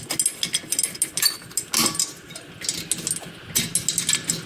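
Irregular small metallic clicks and clinks of steel bolts being handled and threaded by hand into an air compressor pump's cylinder head.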